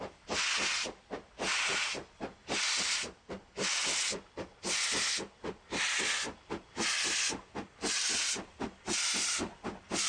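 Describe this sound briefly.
Steam locomotive working hard with a passenger train: a steady beat of exhaust chuffs with hissing steam, growing louder and a little quicker as it draws near.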